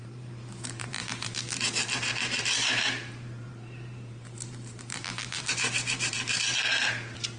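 Kitchen knife sawing through sausage and onto a plastic cutting board, in two runs of quick rasping strokes, with a steady low hum underneath.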